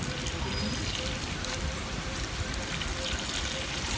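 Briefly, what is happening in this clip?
Coconut milk poured in a stream from a plastic bowl into a clay pot of jackfruit pieces, splashing and trickling onto them.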